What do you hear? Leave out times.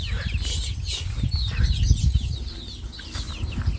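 Chickens clucking.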